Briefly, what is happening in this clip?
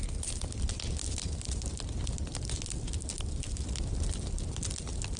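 Log fire in a fireplace crackling, with frequent irregular sharp pops and snaps from the burning wood over a low steady rumble.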